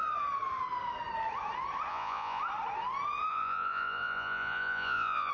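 Police car siren wailing loudly in slow rising and falling sweeps, with a short run of rapid yelps about one and a half seconds in before the wail rises again.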